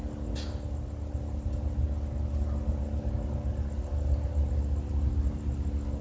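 Crickets chirping in a fast, even trill, over a low steady drone.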